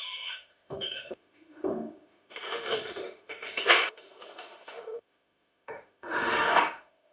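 Handling noises of a steel lathe tool rest and its clamping bolt being fitted to a wooden lathe bed: a string of short metal clinks, scrapes and rubs on metal and wood, the loudest about halfway through.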